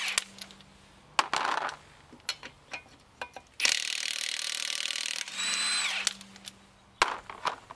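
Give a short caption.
Milwaukee cordless impact wrench hammering the van's lug nuts loose in four runs.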